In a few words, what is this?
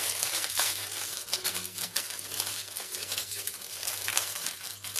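packaging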